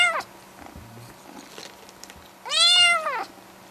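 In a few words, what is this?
cat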